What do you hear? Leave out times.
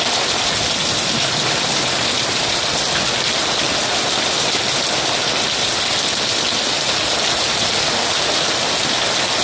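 Steady rain falling on tree leaves and a gravel yard.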